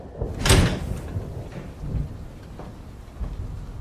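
A sudden loud bang about a second in, followed by a couple of softer low thumps.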